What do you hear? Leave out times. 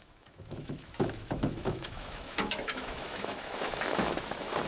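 Loose garden soil pattering and sliding off a pickup's tailgate into a steel tractor loader bucket as a hand-cranked truck bed cargo unloader drags it out, with scattered clicks and knocks.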